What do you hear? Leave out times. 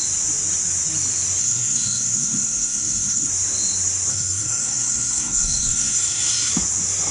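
A steady, high-pitched insect chorus.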